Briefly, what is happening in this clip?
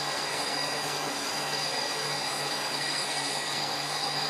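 Jet engine noise on an aircraft carrier flight deck during flight operations: a steady running sound with a high whine over a low hum.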